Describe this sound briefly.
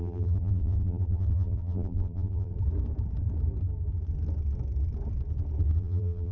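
ATV (four-wheeler) engine running under way, a loud, steady low rumble.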